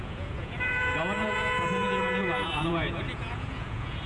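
A vehicle horn sounds one long steady note for about two seconds, starting about a second in, over a man speaking into a microphone.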